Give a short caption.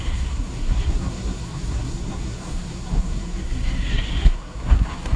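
Yamaha WaveRunner jet ski running under way, its engine drone mixed with wind on the microphone and water noise.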